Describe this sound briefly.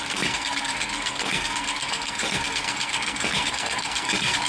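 Stirlingkit B01 model vertical hit-and-miss engine running and driving a toy Ferris wheel through belts and a speed reduction unit.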